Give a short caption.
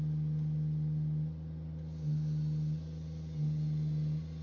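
Diesel engine of a tracked digger derrick running with a steady low drone.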